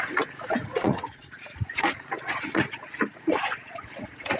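Water splashing against the hull of a wooden outrigger fishing boat, with irregular knocks and rustling as a fishing net is paid out over the side.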